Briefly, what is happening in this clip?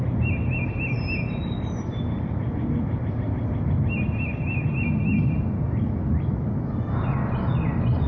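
Birds calling over a steady low outdoor rumble.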